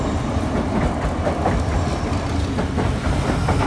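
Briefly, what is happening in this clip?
LNER Azuma train accelerating out along the platform.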